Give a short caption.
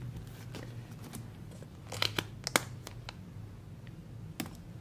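Plastic shrink wrap being peeled off an iPad Air box. First come scattered sharp crinkles and ticks as fingers work at the film.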